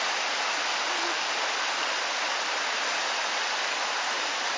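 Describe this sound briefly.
Forest creek rushing over rocks in small rapids: a steady, even rush of water.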